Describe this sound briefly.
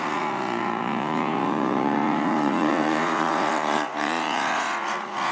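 Snow bikes' dirt-bike engines revving, the pitch rising and falling constantly with the throttle as they ride through deep powder.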